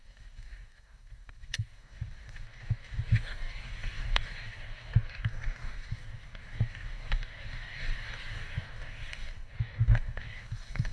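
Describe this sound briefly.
Sliding downhill on firm, tracked snow: edges scraping with a steady hiss, broken by sharp knocks and thumps over bumps.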